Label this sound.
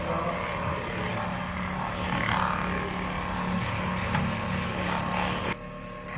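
edge burnisher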